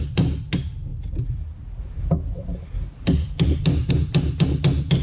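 Hammer tapping on a pry-bar screwdriver wedged against a C5 Corvette's rear CV axle, to separate the axle. There are a few sharp taps, a pause, then an even run of about three taps a second.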